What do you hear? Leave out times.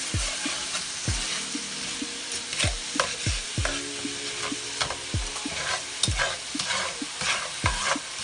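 Cubed chicken breast sizzling in olive oil in a skillet as it is stirred, the utensil knocking and scraping against the pan in many short clicks.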